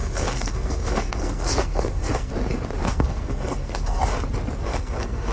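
Chewing a mouthful of powdery frozen ice: a steady run of irregular soft crunches and crackles, several a second.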